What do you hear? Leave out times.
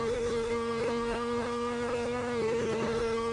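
600cc race motorcycle engine at racing speed.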